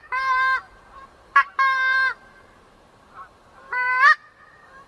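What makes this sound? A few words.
goose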